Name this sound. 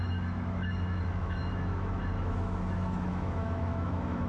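train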